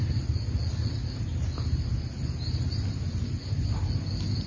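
Insects singing in a steady, high-pitched drone of several constant tones over a low rumble.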